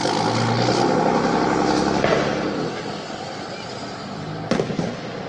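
Aerial firework shells bursting overhead: two sharp bangs about two and a half seconds apart, the second followed by a short rattle of smaller cracks.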